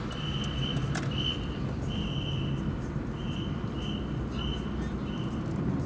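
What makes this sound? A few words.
road traffic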